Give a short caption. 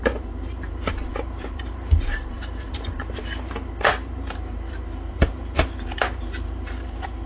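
Irregular clicks, taps and light knocks of hard plastic and metal parts being handled as a Bosch GBH 5-40 DE rotary hammer's motor housing is fitted onto its gear housing and small screws are picked up, over a faint steady hum.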